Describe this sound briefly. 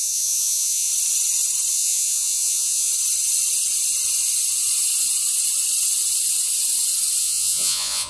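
Vertical glass-drilling machine's bit grinding into glass, a loud steady high hiss over a faint motor hum.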